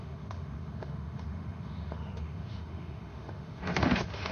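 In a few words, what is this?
room tone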